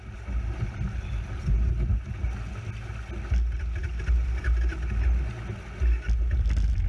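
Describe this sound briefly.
River water rushing and splashing around an ATV caught in the current, under a heavy, continuous low rumble.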